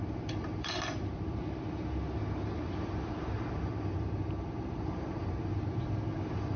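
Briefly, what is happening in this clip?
Steady low background rumble with a steady hum.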